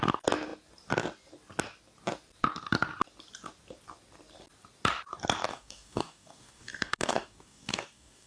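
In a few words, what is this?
chalk eating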